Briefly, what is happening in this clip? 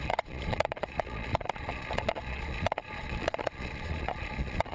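Bicycle riding along a paved path, picked up by the rider's action camera: a dense, irregular rattle and knocking from road vibration.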